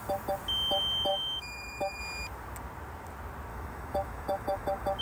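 The DJI Mini 3 Pro's controller sounds its low-battery warning: rapid short beeps, about five a second. About half a second in, and again near the end, a louder, longer high-pitched two-note tone steps down in pitch.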